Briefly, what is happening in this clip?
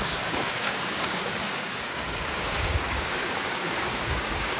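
Mountain stream rushing steadily over rocks, with a few short low thumps here and there.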